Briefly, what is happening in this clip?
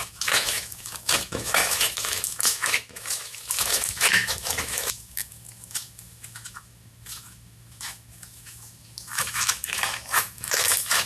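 A large lump of slime mixed with foam beads being kneaded, squeezed and pulled apart by hand, giving a busy run of sticky crackles, pops and squelches.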